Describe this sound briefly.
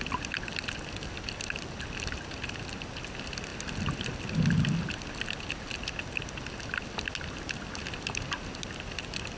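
Underwater ambience on a coral reef heard through the camera housing: scattered sharp clicks and crackles throughout.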